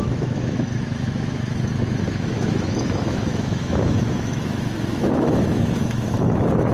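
Motorbike engine running at a steady cruising speed, with wind noise on the microphone. A few short louder bursts come over it about two-thirds of the way through and again near the end.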